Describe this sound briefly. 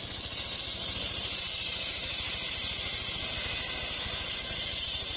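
Homemade bench circular saw running steadily, its large blade ripping a trembesi log lengthwise: a steady low machine hum under the high hiss of the cut.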